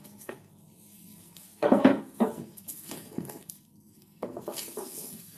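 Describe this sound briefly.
Knocks, scrapes and clunks of a knife and a large wax-coated cheese wheel being cut and handled on a cutting board on a hard countertop.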